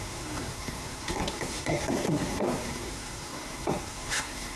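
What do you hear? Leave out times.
Model-railway rock castings being handled and fitted into place, scraping and rubbing against each other and the wall in short irregular strokes with a few light knocks.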